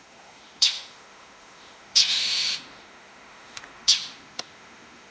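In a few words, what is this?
mockingbird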